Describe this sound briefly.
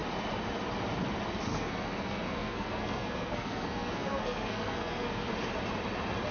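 Container flat wagons of a long intermodal freight train rolling steadily past, a continuous rumble and clatter of wheels on the rails.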